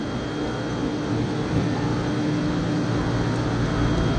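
A steady mechanical drone with a constant hum and a low rumble that swells slightly in the second half.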